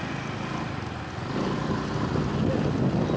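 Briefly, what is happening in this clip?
Ride noise from a moving scooter: its small engine running under wind rushing over the microphone.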